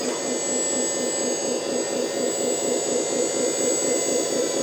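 An RC truck's onboard sound module, heard through its small speaker, playing a simulated truck diesel engine running steadily with an even pulsing beat. A thin, steady high-pitched whine lies over it.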